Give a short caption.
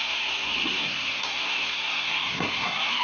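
Model streetcar running on its layout: small electric motor and gearing whirring with a steady high hiss and scattered clicks.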